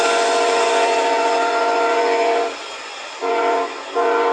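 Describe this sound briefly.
Diesel passenger locomotive's multi-chime air horn sounding as double-deck Superliner passenger cars roll past.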